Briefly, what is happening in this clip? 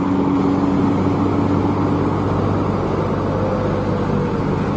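Diesel engine of a fully loaded Hino 500 dump truck labouring slowly up a steep grade.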